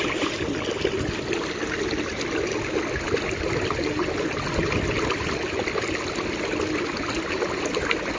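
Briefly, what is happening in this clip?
Water rippling and trickling against a kayak's hull as it moves along the river, a steady wash.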